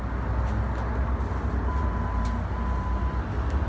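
Steady low rumble of street traffic, with a faint steady high tone for about a second and a half midway.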